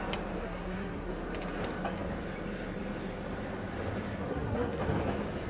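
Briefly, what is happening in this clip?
Light plastic clicks and taps as an aftermarket cold-air intake tube and its sensor are handled and fitted, over a steady low rumble.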